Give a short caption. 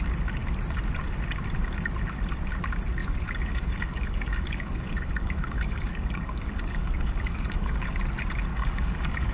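Small stream trickling steadily over stones, with a steady low rumble underneath.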